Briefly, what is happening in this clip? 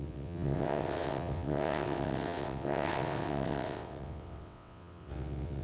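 Acura NSX V6 engine revved repeatedly through different aftermarket exhausts, including an RFY V4 titanium system, a Magnaflow cat-back and a Pride V2 titanium system. Each rev makes a quick rise and fall in pitch, and there are abrupt cuts from one car's exhaust to the next.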